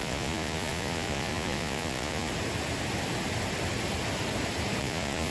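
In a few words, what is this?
stream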